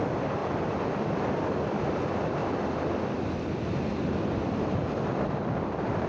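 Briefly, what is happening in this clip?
Wind buffeting the microphone on a moving motorcycle, over the motorcycle's engine running.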